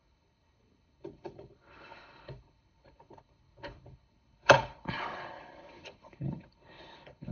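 Small clicks and ticks from working the automatic needle threader of a Singer sewing machine by hand while threading the needle, with a sharper click about four and a half seconds in. The machine is not running.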